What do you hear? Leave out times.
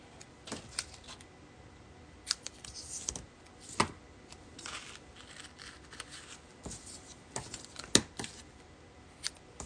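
Double-sided Tear & Tape adhesive tape and red cardstock being handled: faint, irregular taps and clicks with short rustling and tearing sounds as the tape is pulled, torn and pressed onto the card.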